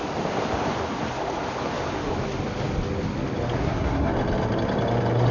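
Steady rush of wind and water noise aboard a sailing catamaran under way, with a faint low hum about four and a half seconds in.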